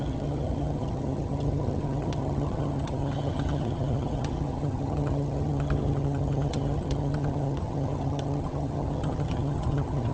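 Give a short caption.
Steady low rumble of a moving passenger train from inside the car, wheels running on the track, with faint scattered clicks over it.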